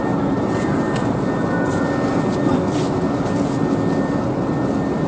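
Steady hum and whir of a double-deck electric train (ЭШ2) standing at the platform, with a thin steady high whine and a few light ticks.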